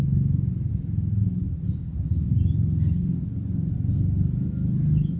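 Low, uneven outdoor rumble, with a few faint, short high chirps scattered through it.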